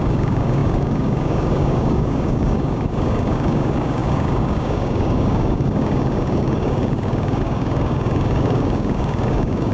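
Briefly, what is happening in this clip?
Royal Enfield motorcycle's single-cylinder four-stroke engine running through its stock exhaust, heard from the saddle while riding at a steady cruise with no revving or gear changes.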